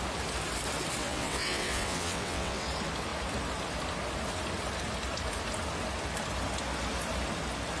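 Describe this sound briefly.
Steady rush of river water running over rocks, with brief rustles of plastic sheeting being handled and folded, and a couple of light clicks.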